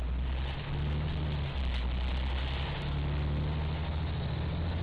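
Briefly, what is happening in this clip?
Volvo 7700A articulated city bus heard from inside while under way: its engine and drivetrain drone loudly, the low pitch changing in steps several times.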